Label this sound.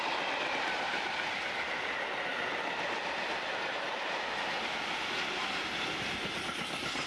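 freight train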